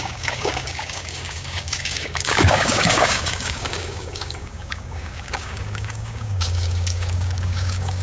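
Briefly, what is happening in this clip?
Dogs wading through shallow creek water, with irregular splashing and sloshing around their legs.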